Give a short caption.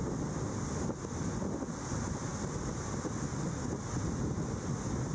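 Steady rushing of the Western Julan waterfall as it plunges into its rock pool, with wind from the spray buffeting the microphone.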